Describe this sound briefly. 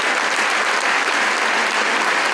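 An audience applauding.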